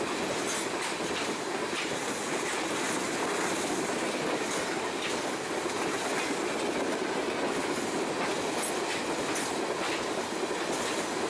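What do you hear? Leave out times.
Freight train of tank cars rolling past.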